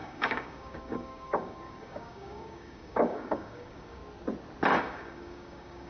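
Several sharp knocks and taps on a wooden bench frame, each ringing briefly, the loudest about four and a half seconds in.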